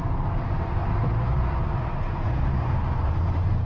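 Box truck on the move: a steady, loud, low rumble of engine and road noise.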